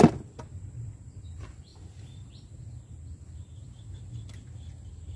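A brief loud burst of knocking and handling noise at the very start, then faint short bird chirps over a low, steady outdoor rumble, with a single click about four and a half seconds in.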